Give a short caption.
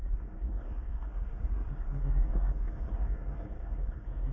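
Jeep Wrangler JK engine running at low revs as it crawls up a rutted dirt trail, a deep rumble heard from inside the vehicle.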